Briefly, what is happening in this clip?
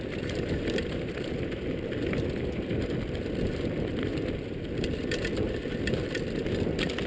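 Mountain bike rolling fast down a gravel track: a steady low rumble of wind buffeting the action camera's microphone, with the tyres crunching over loose stones and the bike rattling in a constant scatter of clicks.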